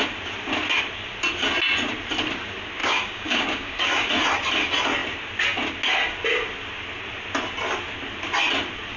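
Metal spoon stirring a thick coconut-and-jaggery filling in a metal kadhai, knocking and scraping against the pan in an irregular rhythm, a few strokes a second.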